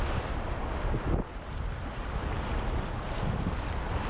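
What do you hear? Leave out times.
Rushing river current splashing around a whitewater kayak in fast riffles, with wind rumbling on the microphone.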